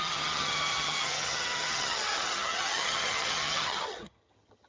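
Husqvarna 542i XP battery chainsaw run up to full speed and cutting through a branch, with a steady electric-motor whine. The pitch sags under load around two and a half seconds, rises again, and the saw stops about four seconds in.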